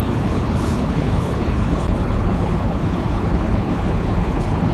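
Steady low rumble of a grocery shop's background noise, with a few faint clicks.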